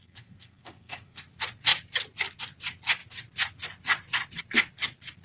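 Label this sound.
tailgate seal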